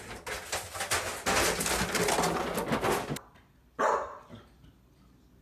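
A paper gift bag rustling and crinkling as a cat scrambles with it, stopping abruptly just before three and a half seconds in. Then a puppy gives one short bark, the loudest sound.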